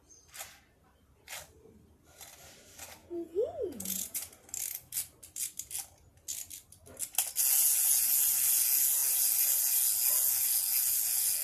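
Small plastic toy figures being handled on a tile floor: scattered clicks and taps, and a short tone rising and then falling about three and a half seconds in. About seven and a half seconds in, a loud steady hiss starts and becomes the loudest sound.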